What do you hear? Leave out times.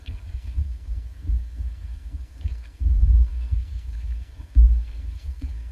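A small boat being paddled by hand.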